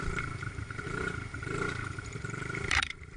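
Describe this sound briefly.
Small dirt bike engine running at low, fairly even throttle while riding a grassy yard and woods trail.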